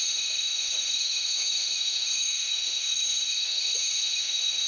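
Steady chorus of night insects: a continuous high-pitched trilling in several layers, unbroken throughout.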